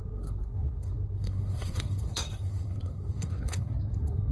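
Light metallic clicks and clinks of screws being handled while fitting a handrail post's base plate, with one sharp click a little over two seconds in, over a steady low rumble.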